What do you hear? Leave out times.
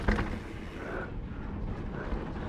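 Mountain bike descending a dirt jump trail: steady wind rush on the camera microphone over the rumble and rattle of the bike rolling on packed dirt, with a few sharp thumps from landings and bumps.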